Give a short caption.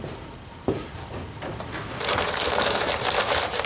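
Newspaper and paper towels crinkling and rustling as they are pulled out of an engine's open lifter valley, in bursts.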